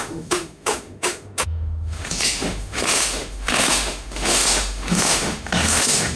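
Fingertips jabbing into a slab of glossy slime, making sharp popping clicks about three times a second. About one and a half seconds in, this gives way to thick slime being squeezed and kneaded, with longer crackly squelches every second or so.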